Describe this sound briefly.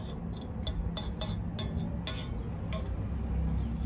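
Metal tableware clinking and scraping: spoon and serving dish knocking against metal plates in a quick run of clinks.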